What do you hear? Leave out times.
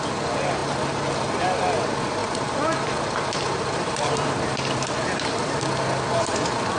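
Distant chatter of a group of softball players.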